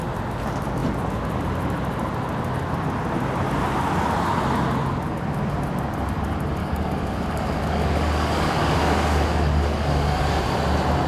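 Street traffic: cars passing on a town's main road, a steady noisy wash that swells about four seconds in, with a heavier vehicle's low engine rumble growing from about seven seconds in.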